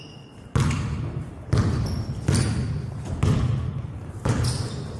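A basketball being dribbled on a hardwood gym floor: six sharp bounces about a second apart, each ringing briefly in the hall, with short sneaker squeaks at the start and about two seconds in.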